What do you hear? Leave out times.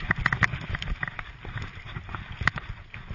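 Mountain bike ridden fast down a dirt trail: wind rumbling on the microphone, with frequent sharp clicks and rattles as the bike jolts over the rough ground.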